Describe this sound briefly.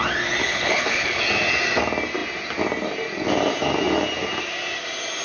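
Electric hand mixer running.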